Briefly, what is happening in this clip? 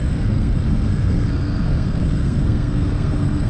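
Bajaj Pulsar NS125 single-cylinder engine running at a steady high speed of about 105 km/h, its pitch holding even, heard from the rider's seat under heavy wind rumble on the microphone.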